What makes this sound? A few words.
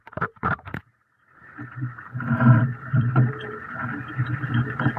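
water splashing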